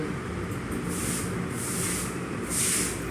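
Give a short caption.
Pen nib scratching across paper in about six short writing strokes as cursive letters are written, over a steady low hum.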